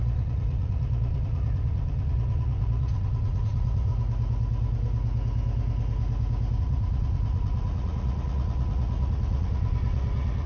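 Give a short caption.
An engine running steadily at idle, a loud low drone with a faint high steady tone over it.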